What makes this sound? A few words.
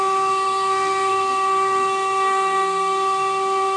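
vehicle horn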